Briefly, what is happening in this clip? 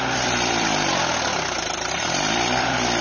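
Tractor engine running steadily under load.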